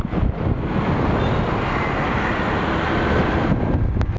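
Wind buffeting an action-camera microphone on a moving scooter, a loud steady rush over the scooter's running and road traffic noise.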